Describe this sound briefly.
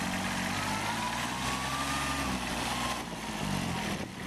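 Kubota B7100 compact tractor's three-cylinder D750 diesel engine running steadily as the tractor is driven around.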